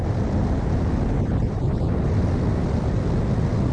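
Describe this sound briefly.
Steady wind noise rushing over the microphone, with the low drone of a BMW R1200GS Adventure's flat-twin engine cruising underneath.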